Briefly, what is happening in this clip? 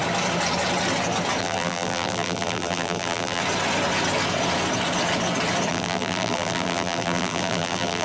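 Engine of a 1969 Camaro pro street drag car idling loudly and steadily.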